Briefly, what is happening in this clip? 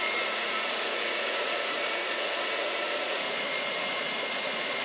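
KitchenAid stand mixer running on high speed, its wire whisk whipping eggs and sugar in the steel bowl. A steady motor whine with whisk noise.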